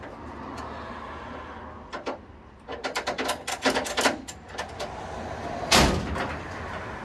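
Quick metallic clicks and clanks as a car's wheel strap is worked and tightened on a car-transporter's steel deck, with one loud clank near the end. A low engine hum runs underneath.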